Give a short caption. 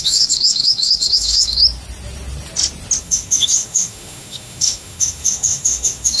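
Bird-trapping lure recording of mantenan gunung (minivet) and red-billed rambatan (velvet-fronted nuthatch) calls.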